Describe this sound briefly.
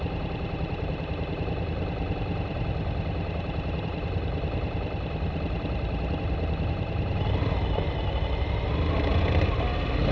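Honda Integra NC750D's 745 cc parallel-twin engine running at low revs on a downhill run, heard through a microphone under the seat; the note eases down and holds low and steady.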